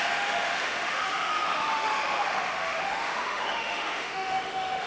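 Concert crowd applauding, the clapping slowly dying away, with long wavering cheers and whistles rising and falling over it.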